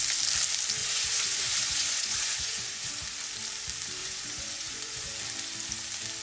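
Chopped onion, grated ginger and curry leaves sizzling in hot oil in a nonstick frying pan, stirred with a silicone spatula. The sizzle eases a little about halfway through.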